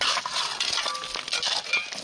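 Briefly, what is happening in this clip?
Steel rock bars and shovels digging and prying among rocks and logs: a steady run of irregular scrapes, clinks and knocks of metal on stone, with loose rocks clattering.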